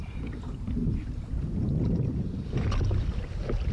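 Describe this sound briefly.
Wind buffeting the microphone over open water, a steady low rumble, with faint water and paddle-and-hull sounds from the kayaks.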